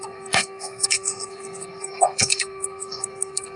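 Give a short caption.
Quick, even ticking of a serviced 1840–1865 Swiss ultra-thin pocket watch movement, running strongly. Several louder sharp clicks.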